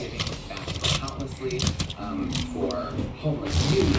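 Toy wooden trains and a clear plastic storage box being handled: a few sharp clicks and knocks, under faint voices in the background.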